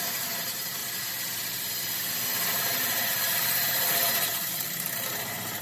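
Wood lathe running while a spindle roughing gouge cuts a spinning wood blank with its bevel rubbing, giving a steady scraping hiss of shavings peeling off. It swells slightly a few seconds in.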